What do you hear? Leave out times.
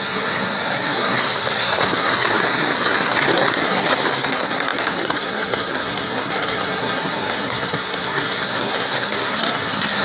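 Model train running on the track.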